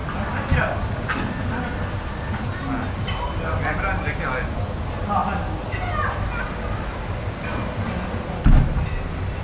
Kirchmöser Ost, at the garden, late summer, rural afternoon ambience, neighbours at work
(Sony PCM D50